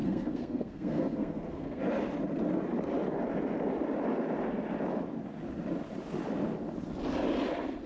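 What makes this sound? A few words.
wind and snow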